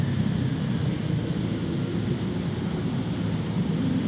Giardino Garibaldi, Palermo - Wildways Residency Walk Score 3
A section of audio was taken at this location in response to an experimental score provided by Sofie Narbed as part of the Wildways: People Place and Time online residency; "Take your attention to the surfaces that surround you, their spread and lines and textures. Mould your body to a surface. You could stand or lie or go upside-down or roll maybe. Try and stay connected with the surface for a few minutes if you can. What are things like from here?". The recording was taken from a position with my back pressed against the bark of a tree and the microphones placed on the bark of the tree at ear height. Ambient recording at this location using a Zoom h5 and a matched pair of Clippy EM272 high sensitivity omni-directional low noise microphone's.